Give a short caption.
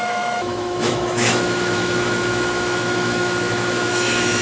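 Table saw with a dado blade running, a steady motor hum.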